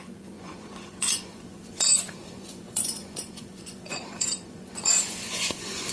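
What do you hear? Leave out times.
Scattered metal clinks and knocks as a wrench and a freshly pulled crank arm with its pedal are handled at an e-bike's mid-drive spindle.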